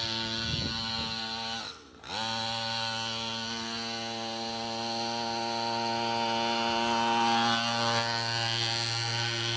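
A 49cc two-stroke mini bike engine running at a steady high buzz. About one and a half seconds in it nearly cuts out, the pitch sagging and the sound dropping briefly, then it picks back up, a stumble of an engine that still needs a little fine tuning. It grows louder again toward the end.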